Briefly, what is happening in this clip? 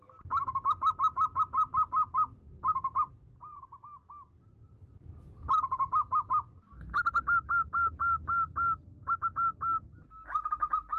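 Zebra doves cooing.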